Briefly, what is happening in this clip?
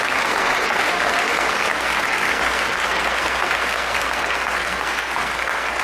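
Large concert-hall audience applauding.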